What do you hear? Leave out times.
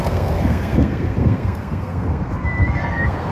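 Race support cars driving past one after another, engine and tyre noise on a brick-paved street, with wind buffeting the microphone.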